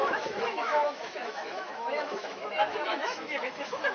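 Chatter of several people talking at once, their voices overlapping and indistinct, just after a sung chord has ended.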